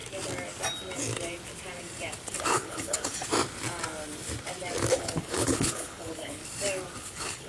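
Small metallic clicks and light scrapes from a screwdriver backing a screw out of a radio's metal dial-glass frame, with a few sharper clicks scattered through. A faint voice carries on underneath.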